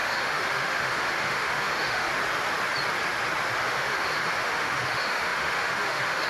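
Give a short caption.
Steady rushing outdoor background noise at an even level.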